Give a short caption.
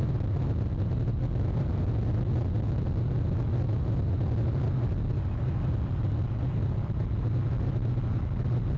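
Steady, loud low rumble with no clear breaks.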